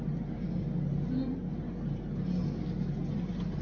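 Steady low background rumble and hum, with a few faint light clicks near the end.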